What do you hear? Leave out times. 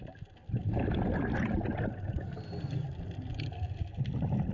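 Scuba diver breathing through a regulator underwater.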